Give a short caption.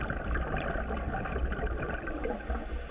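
Muffled underwater water noise picked up through a GoPro's waterproof housing: a steady rushing and gurgling with a low rumble.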